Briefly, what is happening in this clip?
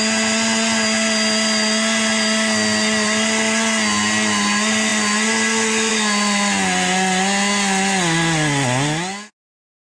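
Two-stroke chainsaw running hard while ripping lengthwise through a large oak log. The engine note drops and climbs back several times as it comes off and back onto throttle, with a few abrupt breaks in the sound.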